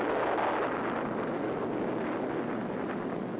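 Atomic bomb blast on an old film soundtrack: a loud, steady rush of rumbling noise that slowly fades.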